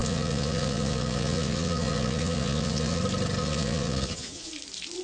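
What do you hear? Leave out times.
Evinrude E-TEC 30 hp outboard, a direct-injection two-stroke, running steadily on a flushing stand.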